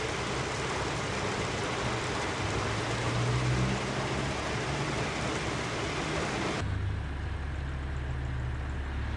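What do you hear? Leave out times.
Off-highway haul truck being loaded with gravel from an overhead bin: a loud, even rushing noise over the diesel engine.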